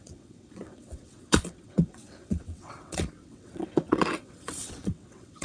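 Hard plastic toy animal figurines being handled, making a scatter of light, irregular knocks and clicks with soft scuffs in between.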